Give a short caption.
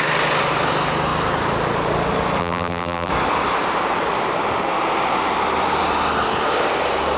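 Race-convoy vehicles (team cars and an ambulance) driving past close by.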